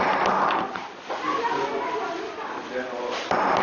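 Hammer striking a set of hollow leather punches bound together, punching brogue holes through leather: sharp taps, three in the first second and two more near the end.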